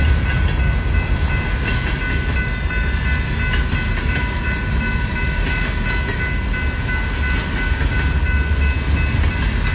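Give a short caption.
Freight train's covered hopper cars rolling past at a grade crossing: a steady heavy rumble of wheels on rail, with steady high ringing tones over it.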